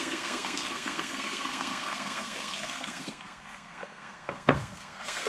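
Water poured from a plastic bucket into a plastic basin, a steady splashing pour that stops about three seconds in. A single sharp knock about four and a half seconds in, as the bucket is set down on the table.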